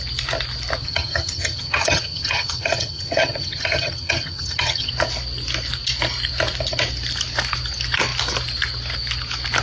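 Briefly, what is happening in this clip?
A cat eating wet canned food from a ceramic dish: quick, irregular chewing clicks.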